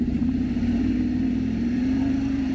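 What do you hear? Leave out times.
UAZ 469's 2.5-litre engine revving hard as it churns through a mud bog on 36-inch tractor tyres, the pitch rising and falling with the throttle.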